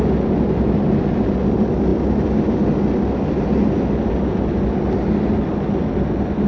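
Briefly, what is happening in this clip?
Steady drone of an aircraft's engines and airflow heard from on board, with low hums under it, easing slowly as the aircraft slows on the runway after touchdown.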